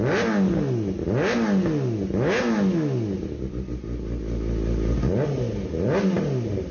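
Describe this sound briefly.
Kawasaki ZX-6R 636 inline-four engine idling and revved in repeated sharp throttle blips through a slip-on muffler on M4 Tech 1 headers.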